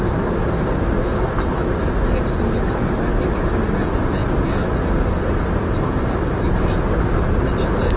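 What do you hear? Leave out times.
Car accelerating, heard from inside the cabin.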